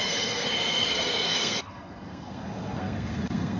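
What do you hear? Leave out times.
Shenyang F-6 (MiG-19) jet fighters' twin turbojet engines: a high, steady turbine whine over a roar that swells as the jets run along the runway and take off. The sound changes abruptly several times as the shots cut from one jet pass to the next.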